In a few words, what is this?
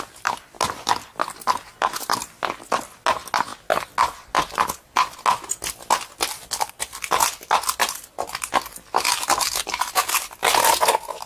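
horse hooves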